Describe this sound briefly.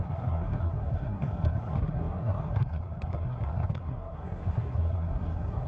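Wind rushing over a bike-mounted GoPro's microphone while riding a road bike at speed, mixed with tyre and road noise, in a steady loud rush.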